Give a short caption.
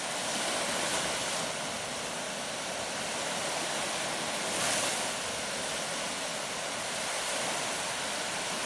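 Small waves of Lake Michigan breaking and washing up the sandy shore.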